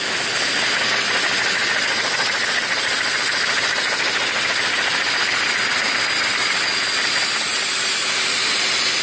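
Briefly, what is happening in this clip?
LEGO four-cylinder overhead-cam vacuum engine running fast on a vacuum cleaner's suction: a steady, noisy rush of air drawn through the engine.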